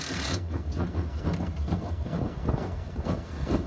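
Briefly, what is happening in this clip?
Busy race-grid ambience: a steady low hum under a clutter of short knocks and crowd noise.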